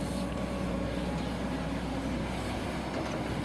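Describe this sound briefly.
Caterpillar tracked excavator's diesel engine running steadily as the hydraulic arm digs and moves rock, with now and then a brief clatter of rock and spoil from the bucket.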